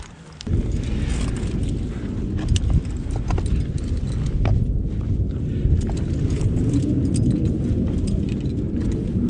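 Low, rumbling wind noise buffeting the microphone, starting about a second in, with scattered clicks and scrapes from a climber's hands and gear on the rock.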